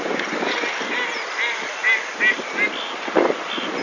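Waterfowl calling: a quick run of about five short, high call notes in under two seconds, followed by a brief low knock.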